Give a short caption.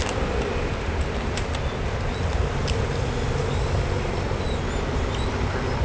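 Eating grilled prawns.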